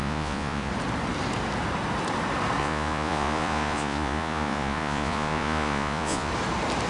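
Steady traffic noise from an elevated expressway and nearby road: an even low hum and hiss with no single vehicle standing out.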